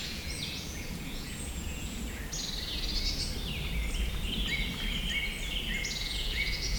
Soundscapes > Nature
250418 11h11 Gergueil Forest Ambience ORTF
Subject : Ambience of a Forrest area WWN from Gergueil. Date YMD : 2025 04 18 11h11 Location : Gergueil France. GPS = 47.24638526182666, 4.804916752904791 Hardware : Tascam FR-AV2, Rode NT5 in a ORTF configuration with WS8 windshield Weather : Half cloudy grey, half sunshine, a little chilly in a t-shirt but ok. (12°ish?) Little to no wind. Processing : Trimmed and Normalized in Audacity. Probably some fade in/out.
2025, 21410, april, Birds, Bourgogne-Franche-Comte, cote-dor, Countryside, Cte-dOr, Field-recording, Forest, FR-AV2, Gergueil, Nature, NT5, Peaceful, Rode, spring, Tascam